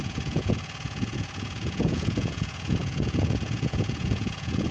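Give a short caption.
A small engine running steadily, with irregular low rumbles and knocks over it.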